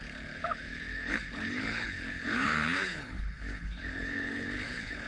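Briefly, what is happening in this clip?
Kawasaki KX250F four-stroke single-cylinder dirt bike engine under way, its pitch rising and falling over and over as the throttle is worked.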